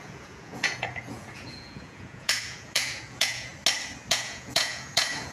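Hand hammer striking a steel part on an iron anvil block, metal on metal. There are a few taps about half a second in, then a steady run of about nine ringing blows, a little over two a second.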